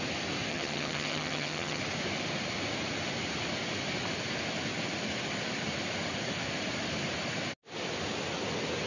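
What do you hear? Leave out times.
A small waterfall, two thin streams of water pouring into a pool, making a steady, even rushing hiss.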